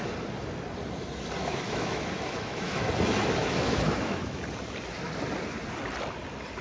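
Small ocean waves breaking and washing up a sandy beach at the water's edge. A wave breaks close by about halfway through, the loudest moment, and then its wash fades away.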